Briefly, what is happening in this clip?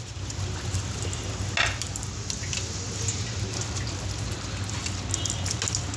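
Steady low hum with a few sharp clicks and taps scattered through it.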